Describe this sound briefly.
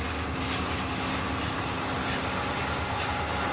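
Three GP38-2 diesel-electric locomotives, each with an EMD 16-645 two-stroke V16 diesel, running as they pass hauling a freight train.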